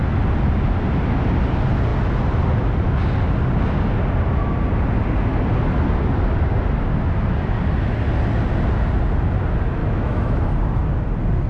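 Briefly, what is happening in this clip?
Steady road noise of a car driving through city traffic.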